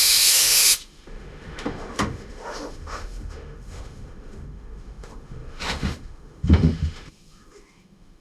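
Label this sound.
spray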